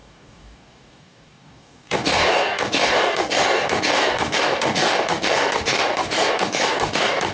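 Glock 29 10mm compact pistol fired rapidly, about three to four shots a second, starting nearly two seconds in, each shot followed by a short echo. The string runs without a stoppage, showing the sleeved 15-round Glock 20 magazine feeding reliably.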